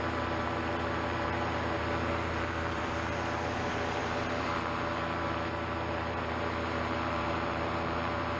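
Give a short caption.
Paramotor trike's Vittorazi Moster two-stroke engine and propeller running steadily in flight, with rushing wind noise under the engine note.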